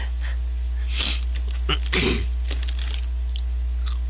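A person's breath noises: a short hissy sniff about a second in, then a louder breathy huff about two seconds in. A steady low hum runs underneath.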